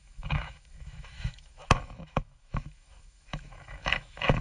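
Water splashing and slapping against a fibreglass boat hull, in irregular rushes, with a few sharp knocks against the hull.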